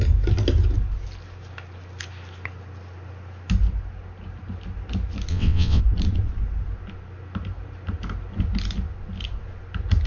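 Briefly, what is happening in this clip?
Screws on a Daiwa Sealine 300H fishing reel being tightened down with a small screwdriver: scattered light clicks and taps of the driver and metal reel parts being handled.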